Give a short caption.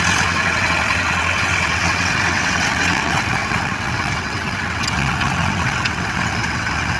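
Mahindra Arjun Ultra 555 DI tractor's diesel engine running steadily under load as it pulls a rotary tiller through dry soil.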